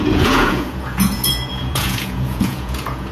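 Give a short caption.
A few light knocks and clicks.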